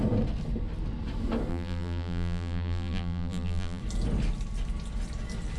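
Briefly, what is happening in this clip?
Train rumble in a small toilet cubicle with scattered light clicks.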